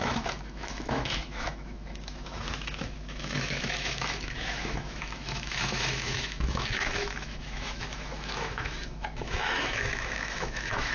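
Packing tape crinkling and tearing and cardboard flaps rustling as a shipping box is opened by hand, with a sharp tap about a second in.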